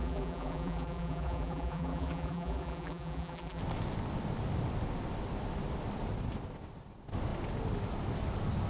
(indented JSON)
{
  "title": "Ojaveere, Neeruti, Valga maakond, Eesti - Ambience @ Maajaam after the Wild Bits festival",
  "date": "2018-07-22 20:02:00",
  "description": "Recorded inside a tent near Maajaam. Insects, birds, distant car sounds and airplanes. The voice is from Timo Toots's installation \"Flight Announcer\". Tascam DR-100mkIII with built in unidirectional microphones.",
  "latitude": "58.10",
  "longitude": "26.56",
  "altitude": "137",
  "timezone": "Europe/Tallinn"
}